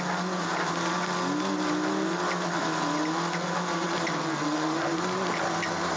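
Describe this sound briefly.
A stock car's engine heard from inside its cabin, revving hard with its pitch rising and falling again and again as the driver accelerates and lifts around the track.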